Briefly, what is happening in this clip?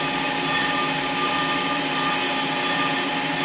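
Storm Vulcan Blockmaster 85B surfacing machine running.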